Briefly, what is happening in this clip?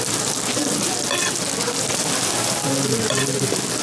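Hotteok frying in oil on a flat griddle, sizzling steadily, while a metal hotteok press knocks against the griddle in quick runs of strokes as the dough balls are pressed flat.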